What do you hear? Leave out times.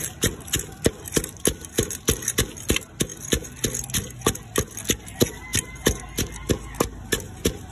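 Wooden pestle pounding dried red chillies in a clay mortar.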